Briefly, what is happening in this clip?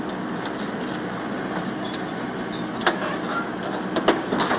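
Komatsu excavator's engine and hydraulics running steadily while an MC430R hydraulic scrap shear works through a pile of scrap steel. Scattered sharp metal clanks throughout.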